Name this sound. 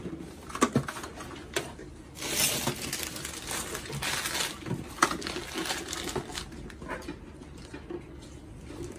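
plastic bag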